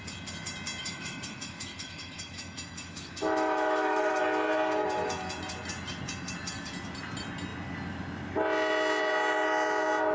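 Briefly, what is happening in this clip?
Multi-chime air horn of a departing Norfolk Southern freight train's GE Dash 9-40CW lead locomotive sounding the grade-crossing signal: long, long, short, long. After it, the train's steady running rumble builds as cars roll past.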